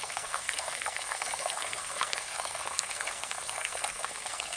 種瓜坑溪, 成功里 - Bird and stream sounds
Small streams, In the middle of a small stream, Bird sounds
Zoom H2n Spatial audio